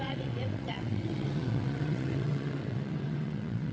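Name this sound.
engine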